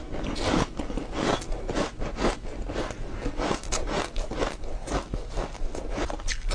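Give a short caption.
Frosty refrozen ice bar being bitten and chewed close to the microphone: a dense run of dry, crispy crunches and crackles, with several louder bites.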